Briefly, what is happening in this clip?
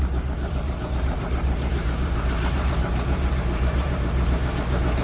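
Metrolink F59PH diesel locomotive, with its EMD 710 two-stroke engine, pulling a commuter train away from the station, the engine running with a steady low drone.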